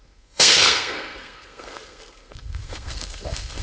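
A single rifle shot about half a second in, very loud and sharp, its sound trailing away over the next second. From about two and a half seconds in, a low rumble with scattered faint clicks.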